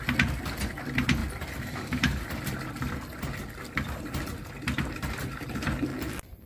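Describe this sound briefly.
A hand pump being worked by its lever, with water gushing from the spout into a metal bucket.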